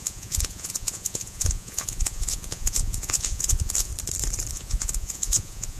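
Wood campfire crackling, with frequent irregular sharp pops.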